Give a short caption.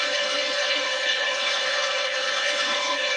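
Powerhouse 700-watt electric hand planer running at full speed as it is pushed along a wooden board, its motor and cutter drum giving a steady high whine over the rasp of the blades shaving wood.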